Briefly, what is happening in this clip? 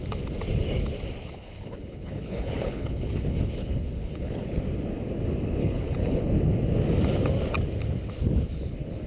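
Wind rumbling over a helmet-mounted camera's microphone as the wearer skis downhill, with the skis running over the snow.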